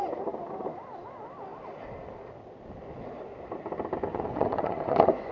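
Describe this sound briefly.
Axial SCX10 radio-controlled scale crawler's electric motor and gear train whining, the pitch wavering up and down with the throttle.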